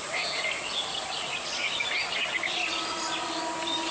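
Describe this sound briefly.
Birds chirping and calling over a faint, steady high hiss.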